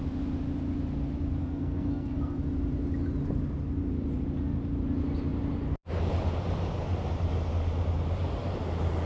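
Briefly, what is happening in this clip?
Steady riding noise of a bicycle rolling along a paved path, with wind on the camera microphone and a constant low hum.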